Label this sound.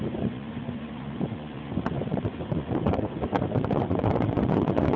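outboard motor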